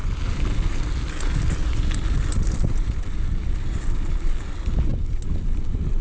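Wind buffeting the microphone of a mountain bike's camera on a fast descent at about 35 mph, a steady loud rumble over the noise of the tyres on the rough road surface. Sharp clicks and rattles from the bike come through now and then.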